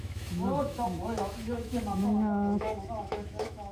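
Metal spoon stirring and scraping chili seasoning paste as it sizzles in an electric wok, with a few sharp taps of the spoon on the pan in the last second.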